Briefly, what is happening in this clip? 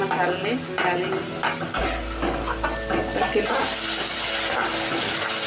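A flat metal spatula scraping and stirring around a metal kadhai, with repeated short scrapes, while onion paste and ginger-garlic paste sizzle as they fry in oil.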